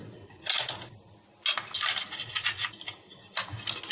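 Hard plastic clicking and knocking as a small battery tester is handled and fitted into a Nerf Barricade blaster's plastic shell: a single click about a second in, then a quick irregular run of clicks and a few more near the end.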